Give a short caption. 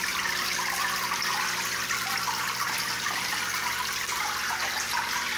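Water sheeting down the mirror face of a marble wall fountain and falling into its pebble-filled basin: a steady, even trickling splash.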